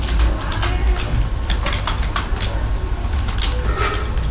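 Typing on a computer keyboard: irregular key clicks at an uneven pace, over a low steady hum.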